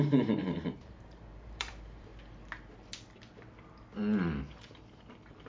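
Someone biting into and chewing a crumb-topped honey bread: a few small, sharp, crisp clicks, with short wordless murmurs from a man near the start and again past the middle.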